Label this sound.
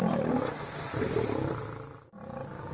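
lion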